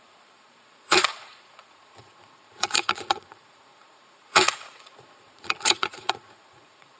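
Air rifle fired twice, about three and a half seconds apart, each shot a sharp crack. About a second and a half after each shot comes a quick run of smaller clicks.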